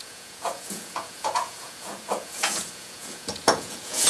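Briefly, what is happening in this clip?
Light, irregular clinks, taps and scrapes of small steel parts being handled and set down on a workbench.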